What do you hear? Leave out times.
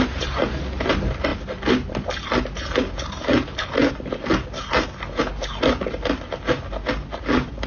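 Hard ice being chewed close to the microphone.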